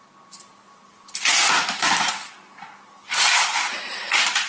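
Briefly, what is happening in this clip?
Plastic laundry basket scraping and rattling across a tile floor as a small dog shoves it with its head.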